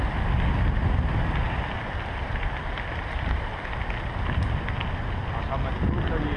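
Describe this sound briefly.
Steady wind buffeting a bike-mounted action camera's microphone while riding a mountain bike along a gravel path, with the rumble of tyres on gravel underneath.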